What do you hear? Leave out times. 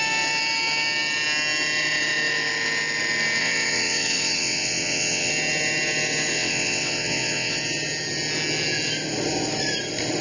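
Power-tool and machine whine in a skateboard deck factory, running steadily.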